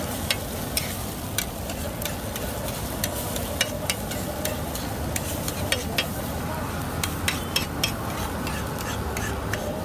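Metal spatula clacking and scraping on a flat street-stall griddle, chopping and scrambling eggs with onions, in sharp irregular taps a few times a second over a steady frying sizzle.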